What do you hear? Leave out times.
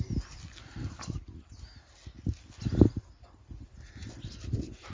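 Irregular low thumps of a large dog's paws running and bounding on a grass lawn.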